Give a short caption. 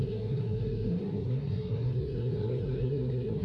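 Airliner engines and cabin noise heard from inside the passenger cabin while the plane is on the ground before takeoff: a steady high hum over a constant low rumble.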